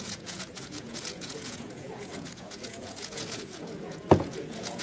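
A plastic 6x6 speedcube being turned fast: a rapid, uneven run of light clicks and clacks as its layers snap past each other, with one louder knock about four seconds in.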